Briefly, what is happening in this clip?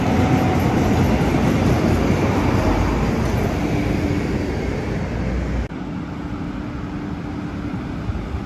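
MBTA Green Line light-rail train running on street-side tracks, getting louder as it approaches and passes, mixed with road traffic.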